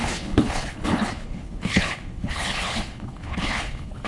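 Thick, wet playdough mixture being stirred in a bowl: soft squishy scraping strokes, about two a second.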